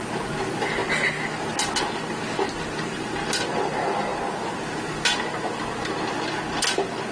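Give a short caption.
An electric popcorn popper with a clear plastic dome running, popping corn.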